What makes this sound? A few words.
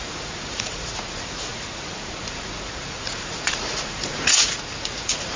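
cat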